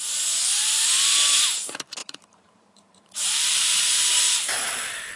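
Handheld Black & Decker power drill with a 1/16 inch bit drilling pilot holes into a model rocket's wooden base bulkhead: two short runs of about a second and a half each, the motor whine climbing in pitch as it spins up. A few clicks come between the runs and a knock near the end.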